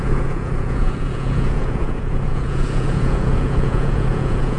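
Suzuki GSR250F parallel-twin motorcycle engine running at a steady cruise, a constant hum under a rush of wind and road noise.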